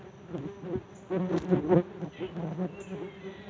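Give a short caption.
Yellow jackets buzzing around a phone's microphone: a steady low wingbeat hum that swells loudly each time one flies close, with occasional sharp clicks.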